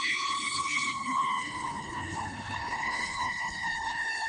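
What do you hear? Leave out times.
Fire engine sirens on an emergency response, with the low rumble of the trucks' engines.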